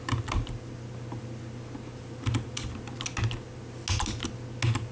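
Computer keyboard being typed on: about ten separate key presses, some in quick pairs, as key combinations are entered.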